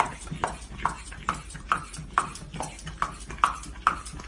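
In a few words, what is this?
dog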